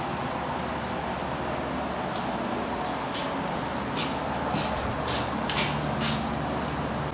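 A steady low mechanical hum, with a handful of light clicks and taps in the middle.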